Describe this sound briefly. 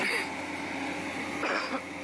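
Komatsu PC200 hydraulic excavator's diesel engine running steadily under working load as it digs and lifts garbage.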